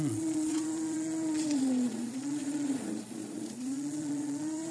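A small motor running with a steady drone, its pitch slowly dipping and rising.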